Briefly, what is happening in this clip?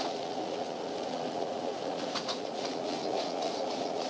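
Metal ladle scraping and knocking against a wok as egg fried rice is stir-fried and tossed, over the steady rush of a high-powered gas wok burner.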